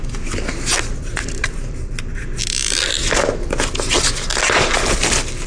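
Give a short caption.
A small cardboard box being opened with a pocket knife: scratchy slitting and tearing of its seal and wrapping.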